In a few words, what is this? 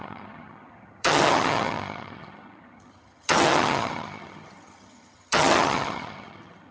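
pistol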